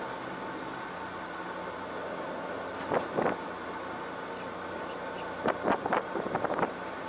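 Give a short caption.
Fishing boat's engine running with a steady hum.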